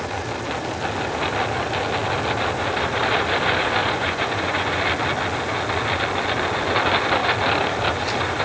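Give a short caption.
Audio playback of the demodulated phase disturbance on the 306 km optical fibre link from Brno to Prague.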